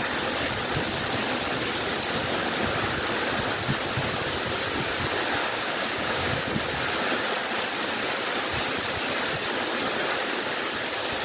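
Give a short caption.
A tall waterfall plunging into a rock pool, making a steady, even rushing.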